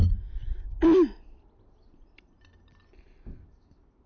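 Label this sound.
throat clearing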